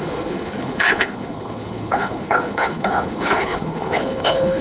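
Small onions sizzling in hot oil in a nonstick frying pan, stirred with a wooden spatula that scrapes and knocks against the pan. A sharp knock comes about a second in, then a quick run of knocks from about two seconds in.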